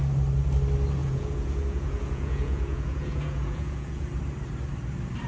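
Diesel locomotive engine running with a steady, deep rumble and a low hum.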